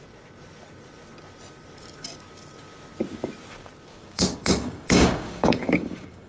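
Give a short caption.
Steel knife blade held against a large motor-driven rotating grindstone: three loud hissing grinding passes over the steady hum of the turning wheel.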